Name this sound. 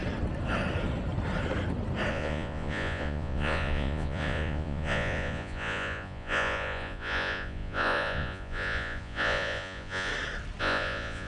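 breathing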